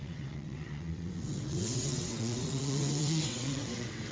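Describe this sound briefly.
Off-road motorcycle engine approaching and passing close, getting louder and revving up and down repeatedly through a corner as the throttle is opened and closed.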